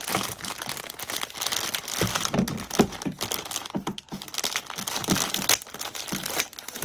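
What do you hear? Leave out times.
Plastic packaging crinkling and rustling as hands pull open a bubble mailer and work at a clear plastic bag.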